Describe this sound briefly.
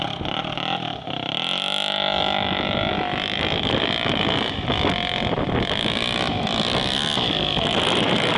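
Honda TRX450R quad's single-cylinder four-stroke engine being ridden hard, revving up and down over and over with its pitch rising and falling.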